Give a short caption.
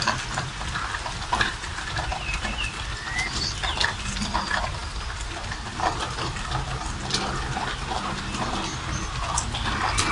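Rain falling in a city street: scattered drops tapping and dripping on hard surfaces over a steady low rumble.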